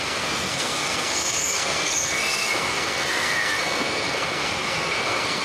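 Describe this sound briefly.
Freight railway yard noise.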